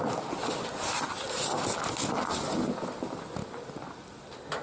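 Footsteps and rustling handling noise as someone moves about close to the microphone, loudest in the first few seconds, then quieter with a single sharp click near the end.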